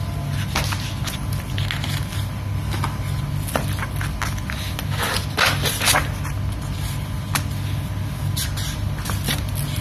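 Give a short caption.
Heavy pages of a wallpaper sample book being turned and handled: scattered short paper rustles and scrapes.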